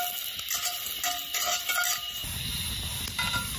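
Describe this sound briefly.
Cast-iron Dutch oven over a campfire.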